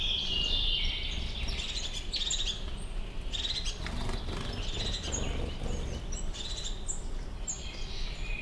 ex Soviet military base, Vogelsang - ambience after light rain
Garnison Vogelsang, ex Soviet base, on the balcony of former cinema/theater, raindrops, birds, insects
(SD702, MKH8020)